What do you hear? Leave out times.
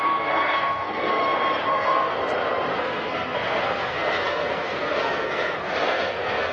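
Airbus A320-family jet's twin turbofan engines at takeoff thrust as the airliner rolls past and lifts off.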